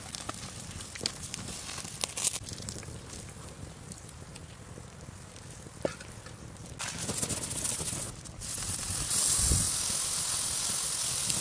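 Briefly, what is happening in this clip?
Wood fire crackling with scattered sharp pops.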